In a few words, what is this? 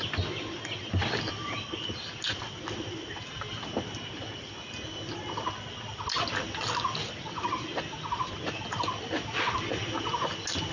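chicken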